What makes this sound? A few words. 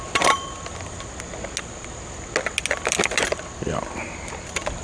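fan parts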